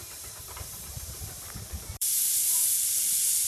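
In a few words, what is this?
stove burner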